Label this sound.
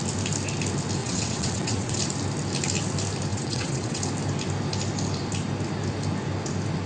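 outdoor ambience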